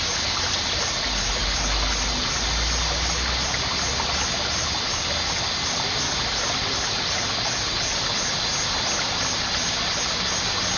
Cicadas cry, The sound of the river, Traffic Sound
Zoom H2n MS+XY
Nantou County, Puli Township, 桃米巷37號, 7 June, ~09:00